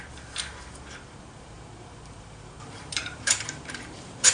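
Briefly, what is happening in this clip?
Socket ratchet clicking in short irregular runs, with clinks of metal tools, while a spark plug is turned in the 2012 Honda Civic's cylinder head.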